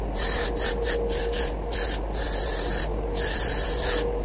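Aerosol hair spray hissing in several short bursts, sprayed onto a wig cap.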